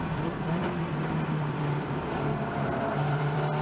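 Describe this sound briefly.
Open-wheel race car's engine heard from the cockpit, climbing slowly in pitch as it accelerates.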